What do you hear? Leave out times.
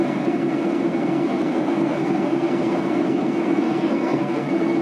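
Steady in-flight cabin noise of a Boeing 767-300 airliner during descent: engine and airflow noise with a constant low hum and a faint high whine.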